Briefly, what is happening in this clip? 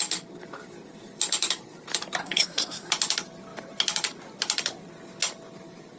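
Wooden mallet striking a wood chisel as it chops notches into a wooden chair part: sharp knocks that come in quick clusters of a few blows, with short pauses between.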